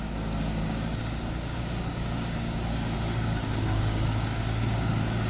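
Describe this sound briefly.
Kubota MU5502 tractor's four-cylinder diesel engine running steadily as it works through wet paddy mud, its pitch shifting now and then.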